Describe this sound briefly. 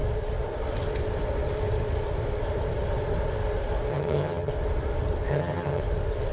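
Wind rushing over the microphone of a moving bicycle, a continuous low rumble, with a steady hum underneath.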